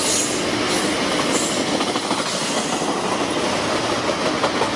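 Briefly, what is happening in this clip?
Double-stack intermodal container train rolling past close by: the steady rumble and clatter of freight car wheels on the rails, with scattered sharp clicks.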